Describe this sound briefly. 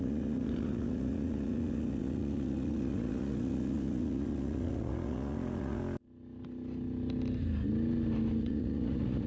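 ATV engine running at speed through shallow river water. Its pitch dips and climbs several times as the throttle changes, with scattered knocks and splashes.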